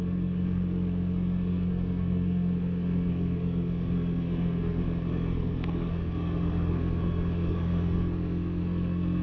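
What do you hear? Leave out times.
Cafe racer motorcycle engine running while riding.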